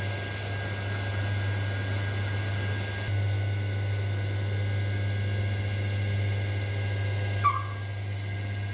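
Metal lathe running: its electric motor gives a steady hum with a constant high whine above it. A single short squeak sounds about seven and a half seconds in.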